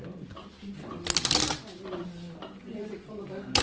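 A handmade wooden loom clattering as it is worked: a half-second burst of rapid rattling ticks about a second in, then one sharp click near the end.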